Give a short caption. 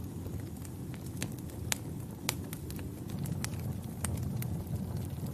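Wood fire crackling in a fireplace.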